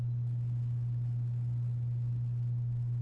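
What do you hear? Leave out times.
A loud, steady low hum, unchanging and with nothing else standing out over it.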